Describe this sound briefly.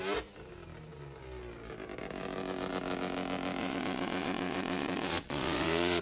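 Small microvan engine revving hard through a burnout, the rear tyre spinning and smoking.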